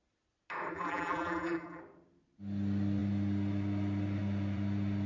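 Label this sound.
band saw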